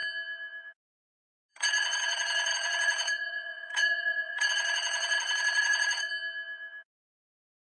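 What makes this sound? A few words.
bell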